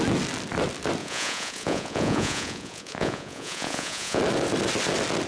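Fireworks display: aerial shells bursting in quick succession, their bangs and crackles overlapping. About four seconds in it turns into a denser, steady crackle.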